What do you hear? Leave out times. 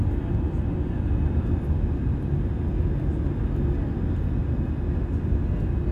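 Airbus A320 cabin noise during the climb after takeoff: a steady, loud low drone of the engines and airflow, heard from a window seat over the wing, with a faint steady high whine above it.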